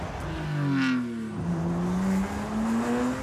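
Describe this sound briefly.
BMW 1 Series M Coupé's twin-turbo 3.0-litre straight-six through an Akrapovič Evolution exhaust with downpipes. After a low hum.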